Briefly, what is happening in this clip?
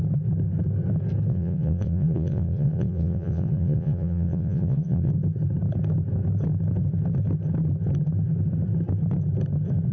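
Steady low rumble of a moving road vehicle, engine and road noise, running evenly without change.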